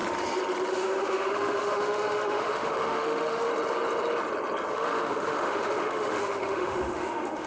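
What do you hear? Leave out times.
Electric dirt bike's motor whining steadily as it rides over a grassy trail, over a rushing noise.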